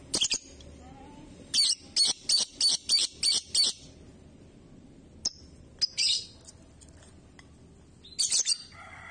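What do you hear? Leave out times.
Fischer's lovebirds giving sharp, high-pitched chirps.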